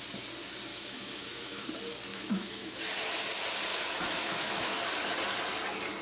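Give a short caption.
Ground beef sizzling in a hot frying pan.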